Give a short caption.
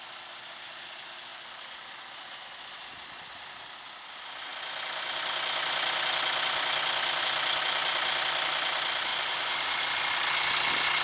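Cummins ISX15 inline-six diesel engine of a Kenworth T880 dump truck idling steadily.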